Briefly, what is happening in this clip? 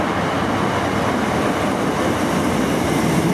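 A Class 319 electric multiple unit passes close through a station, giving a loud, steady rush of wheel and rail noise.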